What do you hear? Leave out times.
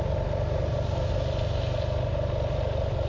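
Vehicle engine running steadily at cruising speed, with wind and road noise.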